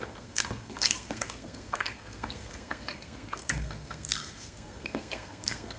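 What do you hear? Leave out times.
Close-miked eating of goat trotters (mutton paya) in gravy with rice.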